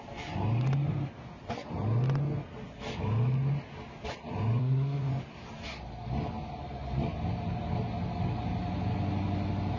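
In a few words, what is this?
truck engine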